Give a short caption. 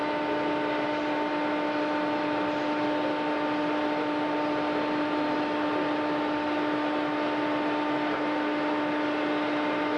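Thermwood CNC router's spindle running steadily, a constant whine over a broad rushing noise.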